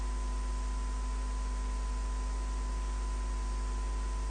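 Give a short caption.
Steady electrical hum and hiss with a faint steady high whine, unchanging throughout, with no other sound.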